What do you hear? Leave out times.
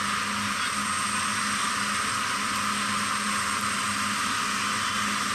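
Steady jet-turbine hiss from aircraft on the airport ramp, with a low hum that cuts in and out.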